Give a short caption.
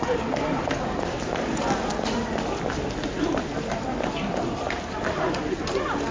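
Footsteps of several people walking on cobblestones: irregular sharp clicks of shoes on stone, over indistinct talking of the people around.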